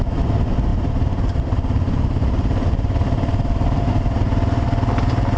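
Kawasaki KLR650's single-cylinder engine running at a steady speed under way on a gravel road. It cuts in suddenly a moment in, after silence.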